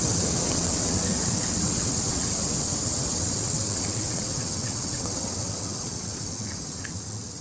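Domestic cat purring close up as it is petted, a fast, even low rumble, under a steady high hiss of insects in the grass; the whole sound fades out toward the end.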